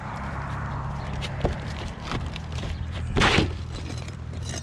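Scraping and rustling as asphalt shingles and a plastic roof box vent are handled and shoved into place by hand, with small clicks and one louder scrape about three and a half seconds in, over a steady low hum.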